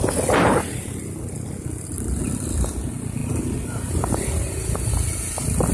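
Wind buffeting the microphone of a moving motor scooter, cutting off about half a second in to a quieter low rumble with a few faint clicks.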